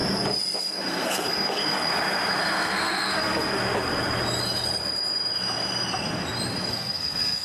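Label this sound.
train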